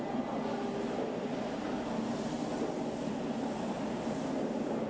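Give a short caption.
Toei Oedo Line 12-600 series linear-motor subway train pulling into an underground station platform and slowing to a stop. It gives a loud, steady rumble of wheels and running gear, echoing in the station box.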